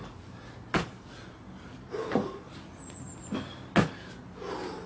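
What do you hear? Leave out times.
Burpee mule kicks done over and over.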